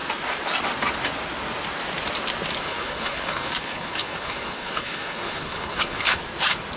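Steady noise with scattered sharp clicks and knocks, and a run of louder knocks over the last second and a half.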